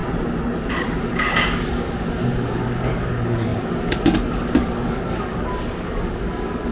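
Glass lid of a buffet serving dish clinking twice against the dish, about half a second apart, as it is handled, over a steady room hum.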